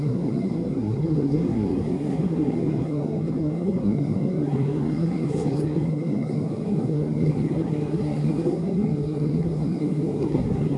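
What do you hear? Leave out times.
Cabin noise inside a Boeing 737-800 taxiing after landing: a steady low rumble with a held hum from its CFM56-7B engines at idle, with no change in level.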